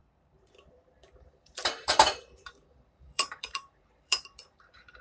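Metal teaspoon stirring a sauce in a ceramic bowl and clinking against its side: a louder clatter about two seconds in, then several separate sharp clinks.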